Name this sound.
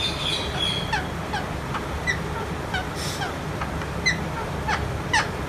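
parakeet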